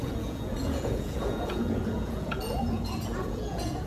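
Tableware clinking several times, short sharp chinks of cutlery and dishes, over the steady background hubbub of diners.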